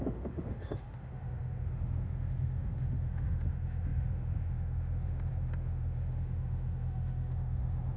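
Diesel engine of a commercial fishing boat running in a steady low drone as the boat motors slowly through the harbour.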